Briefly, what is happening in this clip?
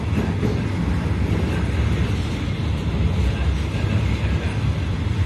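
Container freight train passing close by at a steady speed: the flat wagons' wheels make a continuous, even rumble on the rails.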